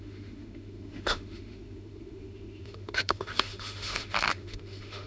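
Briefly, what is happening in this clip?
A young caracal and a spotted leopard cub play-fighting close up. Several short bursts of hissing and scuffling come through.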